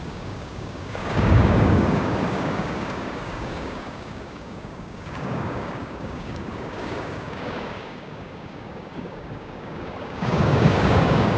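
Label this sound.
waves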